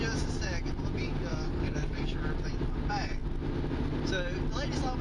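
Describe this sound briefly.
Steady engine and road drone inside a moving car's cabin, with indistinct voice-like sounds over it.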